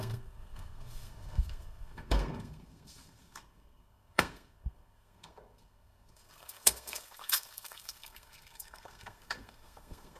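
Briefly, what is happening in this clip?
Kitchen handling sounds from a fridge and a frying pan with dishes: scattered knocks, clicks and clatters.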